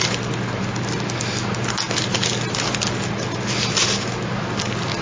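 Small clear plastic zip bag crinkling in the fingers as a fine tangled chain is worked out of it, with light clicks throughout and two sharper ticks about two and four seconds in. A steady low hum runs underneath.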